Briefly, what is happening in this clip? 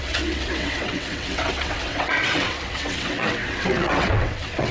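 A wooden spatula scraping and knocking against a frying pan in irregular strokes as kimchi fried rice is stir-fried, with a light sizzle underneath.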